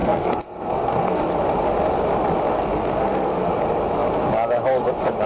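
Steady engine and tyre noise inside a Land Rover Discovery's cabin as it drives on a snowy road, dipping briefly about half a second in. Voices and laughter come in near the end.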